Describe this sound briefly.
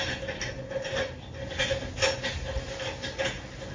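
Irregular light metallic clicks and clinks as lug nuts are threaded by hand onto the wheel studs of a new aftermarket wheel hung on the front hub.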